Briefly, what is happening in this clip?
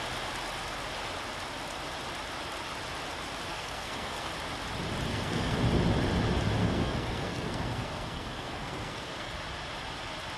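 Heavy rain falling steadily.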